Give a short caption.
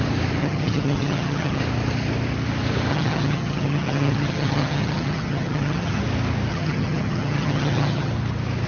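A steady, unchanging low engine-like drone, with a haze of wind noise over it.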